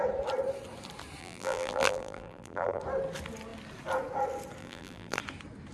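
A dog barking four times, a second or so apart, with a few sharp clicks near the end.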